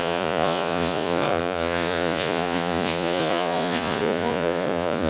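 Chatter of several voices echoing in a large sports hall, with several sharp smacks of strikes landing on kickboxing pads.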